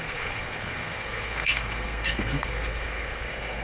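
Crickets chirping in a steady, fast, even pulse. A sharp click stands out a little under two seconds in, followed by two fainter clicks.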